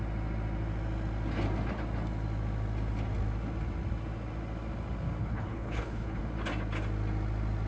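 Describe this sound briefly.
JCB 3CX backhoe loader's four-cylinder diesel engine running steadily while the front loader bucket is raised and lowered.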